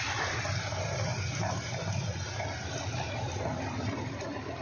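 Liquid red chicken broth sizzling and steaming in hot fried masala paste in an iron kadhai, a steady hiss that slowly dies down.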